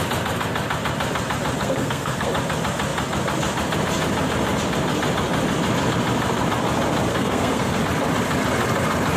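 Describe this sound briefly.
Single-cylinder diesel engine of a self-propelled paddy thresher running steadily with a rapid knocking beat, growing slightly louder over the stretch.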